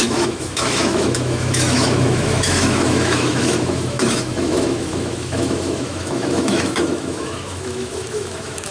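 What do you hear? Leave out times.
Metal spatula scraping and clacking against a wok as sliced sausages are stirred, over a steady sizzle of frying in oil and seasoning paste.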